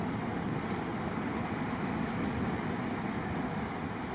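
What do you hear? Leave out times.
A Shinkansen high-speed train passing on the lakeside viaduct.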